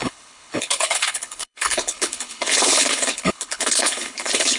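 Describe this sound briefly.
Carrion crow bathing in a small plastic basin of water, splashing in repeated short bursts as it dips and flutters its wings.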